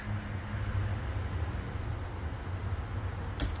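A low steady hum with faint fingertip handling on plastic, then one sharp click near the end as the side-mirror wiring connector unlatches from its socket.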